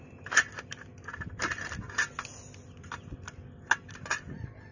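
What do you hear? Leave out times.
Kitchen shears cutting through a boiled duck's bones and joints: a run of irregular crunches and sharp snaps.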